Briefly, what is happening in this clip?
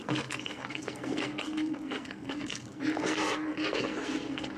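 Close-miked chewing and biting of a meal of fish curry with rice: wet mouth sounds with many quick smacks and clicks, over a steady low hum.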